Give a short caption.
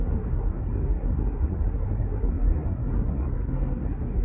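Steady low rumble of a car driving at road speed: tyre, road and engine noise, unbroken throughout.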